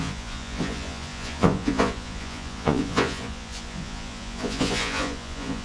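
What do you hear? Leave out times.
Heavy battery cable being fed behind a car's inner fender well: scattered knocks and scrapes of the cable and hands against the fender sheet metal.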